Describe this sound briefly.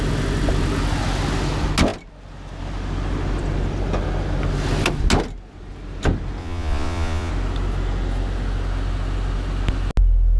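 A Jeep 4.0 inline-six idling steadily.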